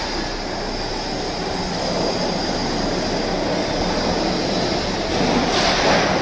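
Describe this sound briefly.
Corrugated-sheet roll forming machine running, its rows of forming rollers pressing a metal sheet into waves.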